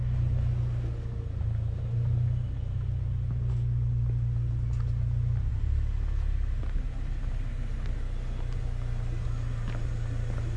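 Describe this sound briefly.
Steady low rumble of a car driving, with a few faint clicks.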